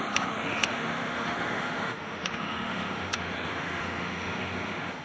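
Road noise on a wet street as a pack of racing bicycles passes: a steady hiss with a few sharp clicks.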